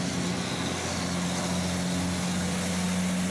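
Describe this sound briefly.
Cab-over semi-trailer truck hauling a container, its diesel engine pulling with a steady low drone while its tyres hiss through spray on a wet road.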